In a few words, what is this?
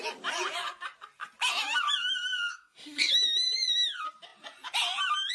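dog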